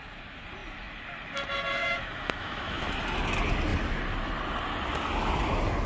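A vehicle horn toots briefly twice, once right at the start and again about one and a half seconds in, then the rushing noise of a vehicle swells and fades over several seconds.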